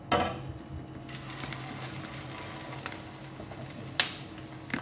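Egg-coated chicken cutlet going into a frying pan of hot oil, the oil sizzling faintly around it. There is a short loud sound just after the start, then a few short sharp sounds near the end.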